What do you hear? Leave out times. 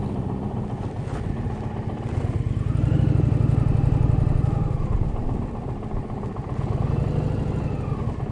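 Indian Challenger's 1768 cc liquid-cooled V-twin engine running at low speed on a dirt track, heard from the rider's seat, its note rising and falling with the throttle.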